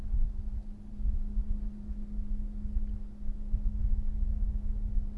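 Wind buffeting the microphone as an uneven low rumble, with a constant low hum underneath.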